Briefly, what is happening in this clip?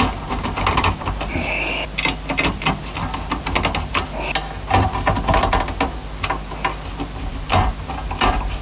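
Hand screwdriver turning screws into a metal PC case frame as case fans are fitted, with scattered irregular clicks and light knocks of screws, plastic fan frames and metal.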